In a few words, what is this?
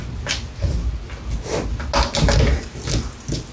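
clicks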